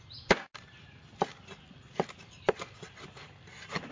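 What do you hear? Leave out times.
A heavy knife chopping roasted pig's head meat on a wooden cutting board.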